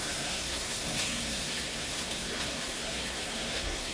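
Steady hiss, with faint crinkling of a plastic candy wrapper being opened by hand.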